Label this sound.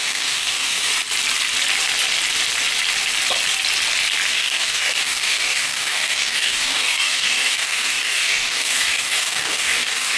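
frying meat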